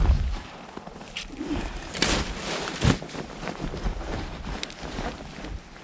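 Scattered rustling and light clicks of hands and clothing handling a freshly caught fish on the ice, with a louder rustle about two seconds in and a sharp click about a second after.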